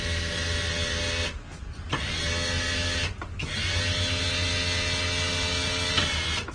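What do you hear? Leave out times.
Electric lift motor of a boat's engine hatch running steadily with a droning hum as the hatch raises.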